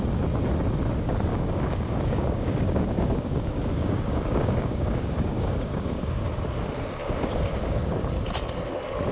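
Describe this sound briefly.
Wind buffeting the camera microphone and tyre noise from a KTM Duke 200 coasting downhill with its engine switched off, in neutral.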